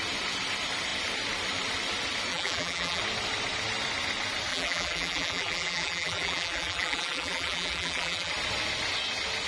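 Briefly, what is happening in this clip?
Band sawmill running steadily: a constant mechanical drone with a steady high whine over it.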